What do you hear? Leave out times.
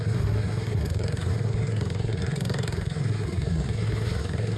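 A small boat engine running with one steady drone that sinks slightly in pitch, under a loud, uneven wind rumble on the microphone.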